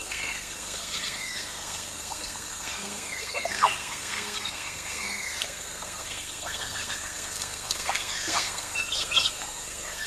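Wild birds calling over marsh ambience: many short chirps and falling whistles, the loudest a sharp falling call about three and a half seconds in.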